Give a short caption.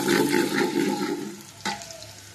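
Sliced onions frying in an aluminium pot while a metal ladle stirs them, sizzling and scraping.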